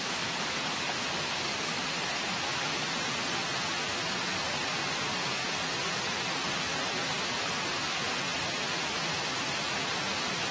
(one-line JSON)
{"title": "茅埔坑溪, 埔里鎮桃米里 - The sound of water streams", "date": "2015-08-10 20:28:00", "description": "The sound of water streams, Insects sounds, Small village night\nZoom H2n MS+ XY", "latitude": "23.94", "longitude": "120.94", "altitude": "491", "timezone": "Asia/Taipei"}